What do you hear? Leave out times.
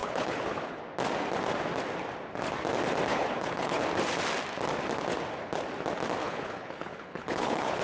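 Consumer firework batteries (cakes) firing continuously: rapid launch bangs and the dense crackling and popping of aerial star bursts.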